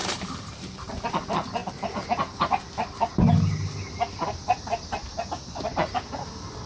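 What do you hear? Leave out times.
Backyard chickens clucking softly while they peck at cicadas on bare dirt, with many small sharp pecking clicks.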